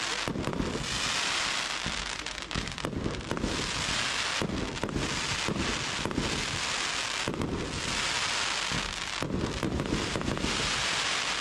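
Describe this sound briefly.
Aerial fireworks display firing in quick succession.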